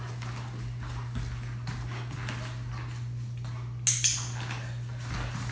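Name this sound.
click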